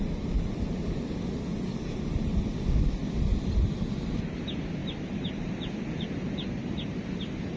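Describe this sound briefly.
Steady wash of wind and distant sea surf.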